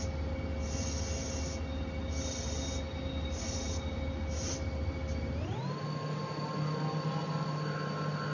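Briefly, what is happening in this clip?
A CNC lathe roughing and profiling a brass ball with a VNMG turning insert.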